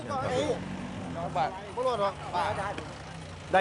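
Several people talking over a low, steady engine hum, typical of a livestock truck idling.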